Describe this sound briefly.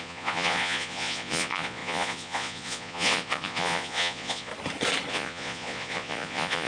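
Hands squeezing and crumbling powdery green gym chalk, a continuous irregular run of soft crunches and crackles.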